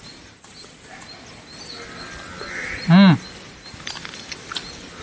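A single short bleat from livestock about two and a half seconds in, one call that rises and falls in pitch, over faint outdoor background.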